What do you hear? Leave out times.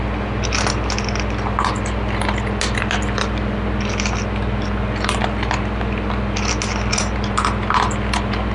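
Long-haired dachshund eating from a stainless-steel dog bowl: irregular crunching chews and small clicks against the metal.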